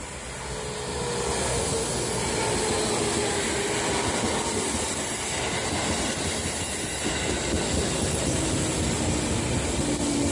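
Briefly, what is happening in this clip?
JR Kyushu 811 series electric multiple unit running close by while slowing to arrive at the station: a steady rumble of wheels on rails, with a motor whine that falls slowly in pitch as it slows and thin high squeals from the wheels.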